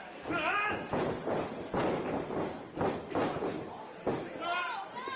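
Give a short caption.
Repeated heavy thuds and slams of bodies hitting a wrestling ring's canvas, mixed with people shouting and calling out between the impacts.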